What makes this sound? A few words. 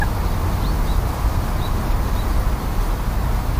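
bird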